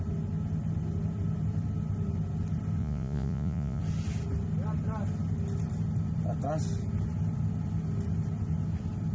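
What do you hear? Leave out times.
Diesel engine of a Philtranco bus idling steadily as it creeps up to the fuel tank.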